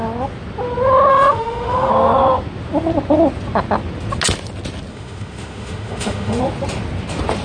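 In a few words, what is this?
chicken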